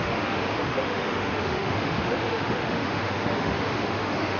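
Floodwater rushing fast along a street and pouring down a flight of steps: a loud, steady rushing roar of a strong current.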